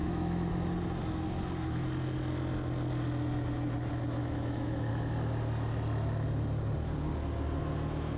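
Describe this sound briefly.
Italika 200 cc single-cylinder motorcycle engine running under way, its note rising and falling gently with the throttle, over steady road noise.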